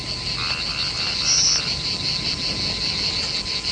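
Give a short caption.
Frogs and insects calling together in a steady chorus, a high, rapidly pulsing trill that carries on without a break.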